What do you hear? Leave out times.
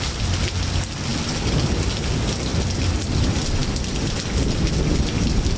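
Steady rain falling on trees, grass and pavement, an even hiss.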